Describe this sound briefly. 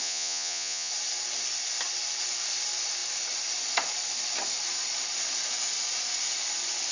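Ultrasonic parts cleaner running, a steady hiss from the agitated cleaning solution, while a brush scrubs a revolver grip panel in the bath. A few sharp clicks and taps of the brush and parts against the tank.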